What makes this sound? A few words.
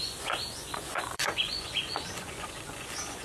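knife chopping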